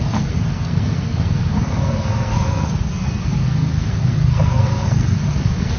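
Steady low rumble of a motor vehicle running, with a faint steady tone that comes and goes three times.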